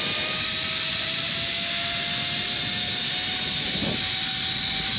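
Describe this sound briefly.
Zip line trolley pulleys running along the cable with a loud, steady rushing hiss and a whine that rises in pitch as the rider picks up speed, holds.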